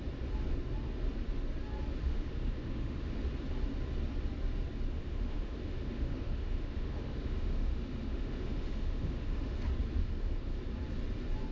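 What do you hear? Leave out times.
Steady rumble of a Metrolink commuter train coach running along the line, heard from inside the car.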